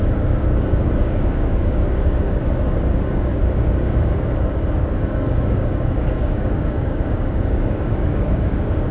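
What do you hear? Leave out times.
Steady low drone of the cruise ship Norwegian Dawn's engines and onboard machinery as it approaches, with a constant hum tone.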